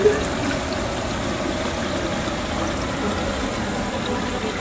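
Chicken pieces sizzling steadily as they fry in hot oil in a pan, with one brief louder burst near the start as the pieces are turned.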